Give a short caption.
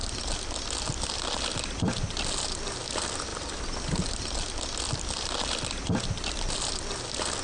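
Thick chocolate brownie batter being folded with a large spoon in a bowl.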